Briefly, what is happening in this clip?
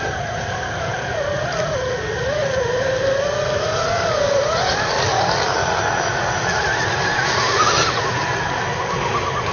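Electric drive motors and gearboxes of scale RC crawler trucks whining as they are throttled through mud, the pitch wandering up and down with the throttle.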